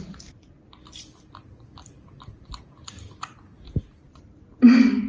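Mandarin orange peel being torn and pulled off by hand, a run of soft crackles and small tearing clicks. A brief, louder low hum comes near the end.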